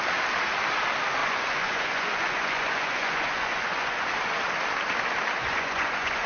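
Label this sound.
applause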